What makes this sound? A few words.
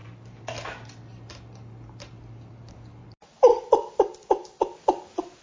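laughter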